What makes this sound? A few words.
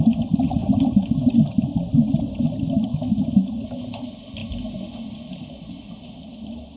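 underwater water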